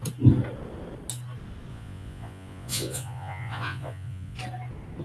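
Computer mouse and keyboard clicks, about half a dozen sharp clicks scattered at irregular intervals, over a faint low hum that comes and goes.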